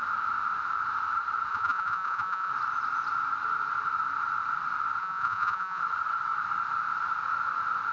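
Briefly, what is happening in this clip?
Dense chorus of 17-year periodical cicadas (Brood XIII): a constant, loud hum held at one steady pitch, with a few faint, short high chirps on top.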